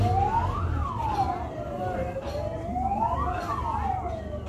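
Fire engine siren wailing, its pitch sweeping up and down about every three seconds, over a low rumble.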